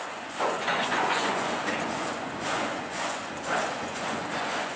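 Autorack freight cars rolling past on steel wheels: a steady rumble and clatter that swells and eases every second or so as the wheel sets go by.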